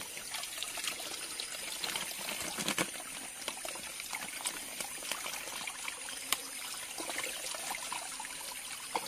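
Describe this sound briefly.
Water trickling steadily, with a few sharp clicks or knocks scattered through.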